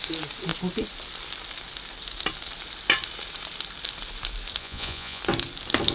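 Egg-dipped fish fillets sizzling in hot oil in a frying pan. A steady hiss runs under frequent sharp crackles and pops.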